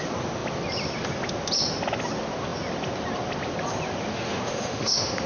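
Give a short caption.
Dark-backed wood-quails foraging in forest-floor leaf litter: soft scattered ticks and rustles over a steady hiss.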